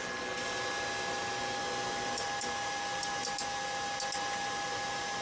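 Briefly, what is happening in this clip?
FLSun Q5 delta 3D printer running, with a steady hum made of several fixed tones.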